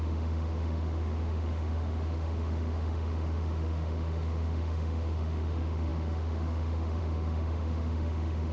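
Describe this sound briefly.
Cessna 162 Skycatcher's Continental O-200 four-cylinder engine and propeller droning steadily in cruise flight, heard inside the cockpit. The drone is deep and unchanging.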